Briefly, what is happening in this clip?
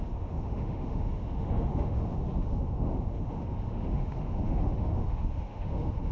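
Steady low rumble of wind buffeting the microphone of a camera riding on a mountain bike along a dirt road, mixed with the bike's rolling noise.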